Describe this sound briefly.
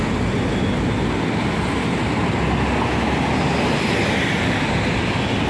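Steady city street traffic: engines and tyres of passing cars, vans and buses.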